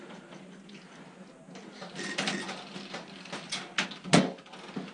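Several sharp knocks and clicks over a low noisy background, the loudest a little over four seconds in.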